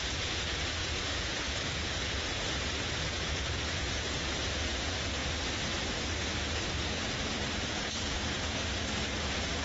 Negast forest, Scheune, Rügen - Owl-couple in the woods
Owl couple meeting in the woods, he lives in a barn, she in the woods, every night they call and find each other
Zoom F4 - diy SASS with 2 PUI5024 omni condenser mics
Vorpommern-Rügen, Mecklenburg-Vorpommern, Deutschland, June 2021